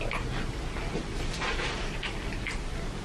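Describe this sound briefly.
Close-up mouth sounds of someone chewing a mouthful of burger.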